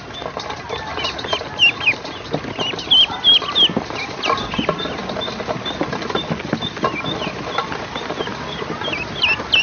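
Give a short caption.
A group of domestic ducklings peeping constantly.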